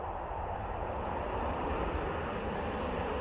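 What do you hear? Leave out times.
Boeing 737-700 BBJ's CFM56-7 turbofan engines running as the jet rolls out after landing.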